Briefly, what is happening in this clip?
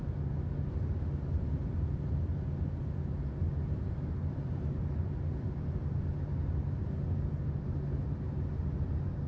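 Steady low rumble of road and engine noise heard inside the cabin of a car driving along a highway.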